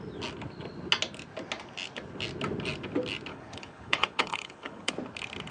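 Ratchet wrench clicking in short, irregular runs as it backs out the 10 mm bolts holding the air filter housing, mixed with small metallic ticks of the tool and bolts being handled.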